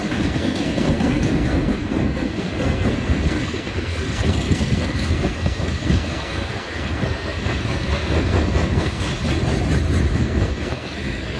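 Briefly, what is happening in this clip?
Mixed freight cars (tank cars, gondolas, centerbeam flatcars) rolling past: a steady, loud rumble of steel wheels on rail, with repeated clickety-clack as the wheelsets cross rail joints.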